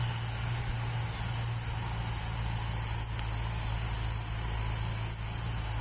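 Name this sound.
bird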